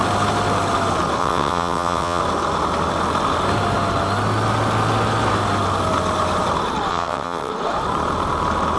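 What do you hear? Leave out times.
Electric RC plane's brushless motor (NTM 5060, 380 kv) turning a 15x6 propeller at low, varying throttle while taxiing, heard from a camera mounted on the cowl just behind the prop, with a loud rush of prop wash over the microphone.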